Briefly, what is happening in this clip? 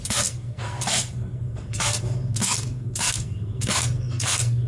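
Toy water pistol squirting with each trigger pull.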